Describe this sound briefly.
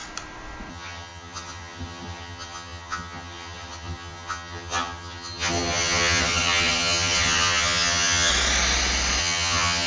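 Scattered sharp clicks of a dental torque ratchet being worked to turn an implant into the jaw.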